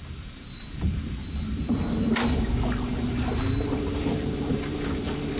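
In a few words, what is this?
motor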